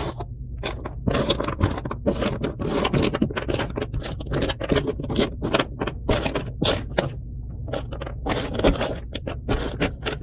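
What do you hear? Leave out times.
Cardboard jigsaw puzzle pieces being handled, slid and scraped across a surface in a stream of short scratchy rustles.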